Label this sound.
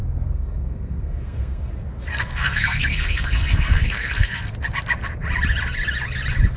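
fishing reel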